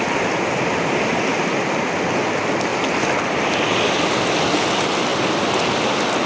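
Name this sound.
ambient noise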